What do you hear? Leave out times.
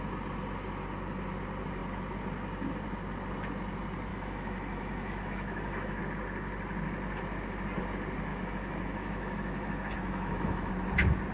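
JCB backhoe loader's diesel engine running steadily while the backhoe works, with a few sharp metallic knocks as the bucket strikes the sluice gate.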